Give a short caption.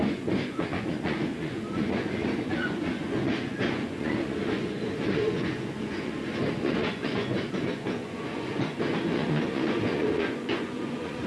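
Electric multiple-unit train running on old jointed track, heard from the driver's cab. Its wheels click irregularly over un-welded rail joints above a steady rumble and hum of the motors and running gear.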